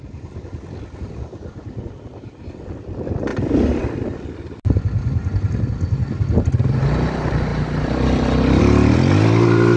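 ATV engine running with the rough rumble of riding over sand. After an abrupt break about halfway, the engine revs, its pitch climbing for a second or two and holding high before it cuts off suddenly near the end.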